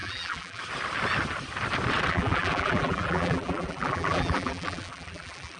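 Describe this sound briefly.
Storm wind buffeting the microphone in strong gusts.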